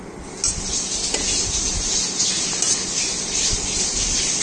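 A steel spoon scooping thick curd from a steel pot and dropping it onto chopped raw vegetables in a steel bowl: soft wet scraping, with a few sharp clicks of spoon against steel.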